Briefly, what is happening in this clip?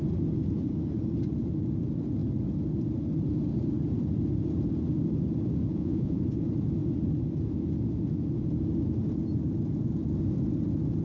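Jet airliner cabin noise heard from a window seat: a steady, loud, deep drone of the engines and airflow during the climb after takeoff.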